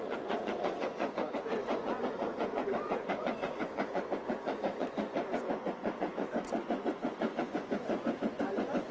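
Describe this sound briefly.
BR Standard Class 7 'Britannia' steam locomotive 70000, a two-cylinder Pacific, working hard toward the listener with a fast, even exhaust beat that grows louder as it nears.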